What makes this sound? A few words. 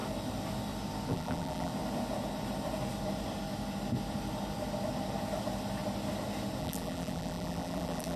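kitchen knife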